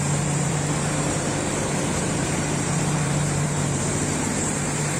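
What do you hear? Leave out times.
Generator set running steadily on test: a Mercedes-Benz diesel engine driving an ADK 50 kVA three-phase single-bearing alternator.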